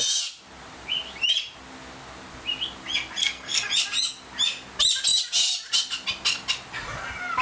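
Pet galah (rose-breasted cockatoo) giving short, high calls in quick runs, with a dense burst in the middle and more calls near the end.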